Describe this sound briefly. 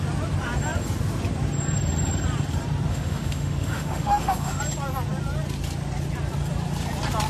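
Steady low hum of a vehicle's engine heard from inside its cabin as it creeps along at walking pace, with scattered voices of people outside breaking in now and then.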